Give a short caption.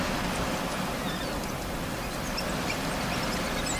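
African wild dogs, adults and pups, giving scattered short, high-pitched twittering chirps and squeaks over a steady hiss.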